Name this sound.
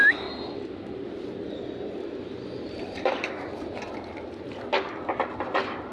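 whistle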